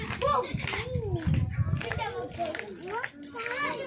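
A young child's voice babbling and chattering quietly in short sounds that rise and fall in pitch.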